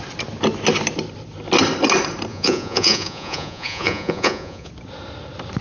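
Light metal-on-metal clicks and clinks from a G80 locking differential case being handled and its cross pin worked into place: a string of irregular taps, loudest about two seconds in, then a pause near the end.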